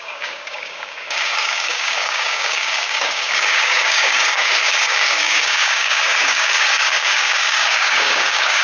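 Catfish steaks sizzling and crackling in hot cooking oil in a nonstick frying pan. The sizzle starts suddenly about a second in and grows louder about three seconds in as more steaks go into the pan.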